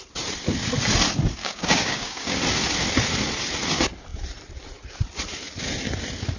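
Sawdust pouring out of a woven plastic sack, a steady rushing hiss that starts about half a second in and is loudest for the next few seconds, then goes on more quietly.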